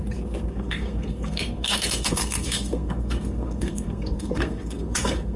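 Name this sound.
chewing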